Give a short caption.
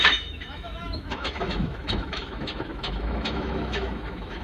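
Diesel garbage dump trucks running.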